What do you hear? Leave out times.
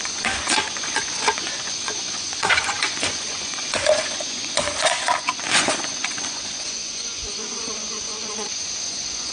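Steady high-pitched drone of insects in the forest.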